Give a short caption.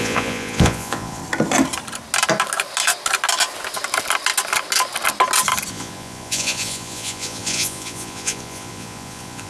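Hard plastic jelly molds handled and set down with clattering knocks over a steady refrigerator hum.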